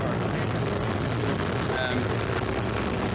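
Roar of a Vega rocket's solid-fuel motors at liftoff, played from launch footage: a steady, dense rumble, heavy in the lows, with a brief voice in it about halfway through.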